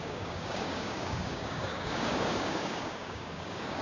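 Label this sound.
waves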